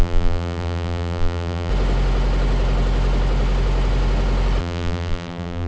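Semi-truck diesel engine running steadily, with a brief dip in level about five seconds in.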